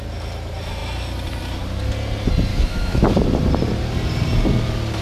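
Toyota off-road truck's engine running at low revs while rock crawling over boulders, getting louder about halfway through, with a few sharp knocks at the same time.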